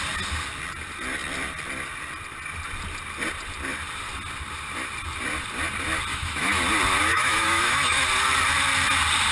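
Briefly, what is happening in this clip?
Motocross bike engine heard from the rider's helmet camera while riding a lap, its pitch rising and falling over and over as it accelerates, shifts and backs off.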